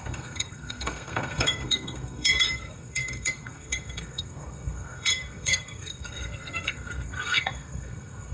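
A metal ladle clinking against the rim and sides of a glass jar as it is dipped into the cooking oil and lifted out: a scatter of sharp clinks with a brief glassy ring, the loudest about two and a half and five seconds in.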